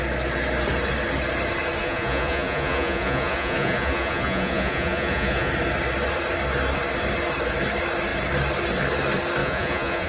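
Electric hand mixer running steadily, beating a cream cheese mixture, then switched off just before the end.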